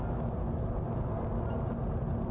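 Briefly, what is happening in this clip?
Steady road and engine rumble inside the cabin of a moving car.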